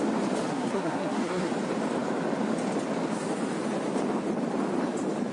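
Scania 164's V8 diesel engine running with a steady, loud rumble as the tanker truck drives along.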